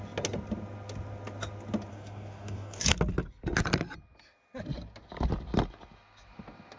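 A metal scraper clicking and scraping on a 3D printer's build plate, freeing a freshly printed PLA part, over the steady hum of the printer's fans. About three seconds in come several loud knocks and rubbing from handling.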